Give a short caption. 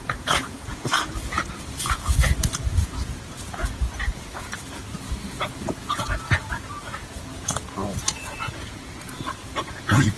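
Two dogs, a Romanian shepherd dog and a small dog, play-fighting.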